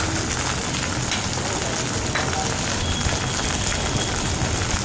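Eggplant pieces and spice masala frying in oil in a metal wok: a steady sizzle with an occasional small pop.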